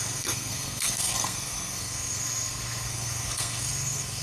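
Metal ladle clinking against the side of a metal cooking pot while stirring: two sharp clinks about half a second apart near the start and a fainter one later. Under them runs a steady high insect trill and a low hum.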